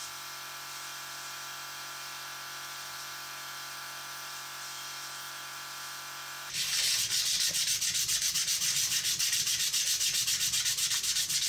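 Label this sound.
sandpaper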